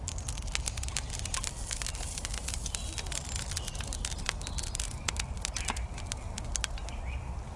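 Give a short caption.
Open wood fire crackling.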